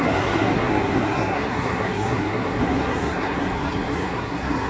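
Steady low rumble of a subway train at an elevated station, heard as the train pulls away into the distance.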